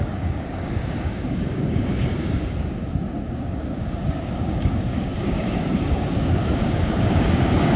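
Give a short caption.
Surf breaking and washing up a sandy beach, with strong wind rumbling on the microphone.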